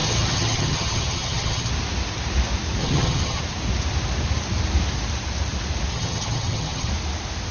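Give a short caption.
Heavy rain falling on pavement and grass, a steady hiss over a low rumble.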